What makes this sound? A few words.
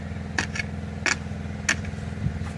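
digging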